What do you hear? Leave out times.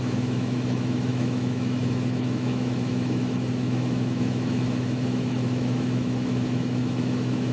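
Light piston aircraft engine and propeller droning steadily in cruise flight, heard from aboard the aircraft, with a deep even hum over a constant hiss and no change in pitch.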